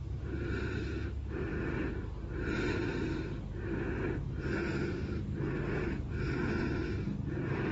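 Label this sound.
breathing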